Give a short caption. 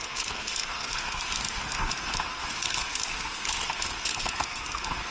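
Mountain bike ridden fast over a bumpy dirt forest track: steady tyre noise and rumble on the ground, with constant rattling and clicking from the bike as it jolts over the bumps.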